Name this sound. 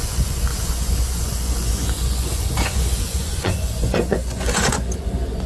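pouring water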